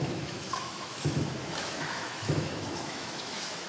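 Paddle strokes in water from a small paddle boat in a cave: a dull, splashy thud about every second and a quarter, each trailing off.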